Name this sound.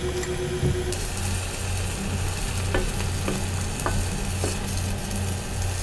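frying egg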